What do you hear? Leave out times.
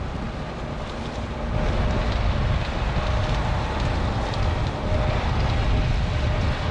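Heavy harvest machinery running with a dense low rumble.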